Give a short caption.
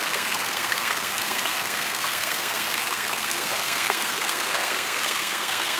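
Water from a pondless waterfall splashing steadily over rocks and running down a rocky stream, with a few brief plinks standing out.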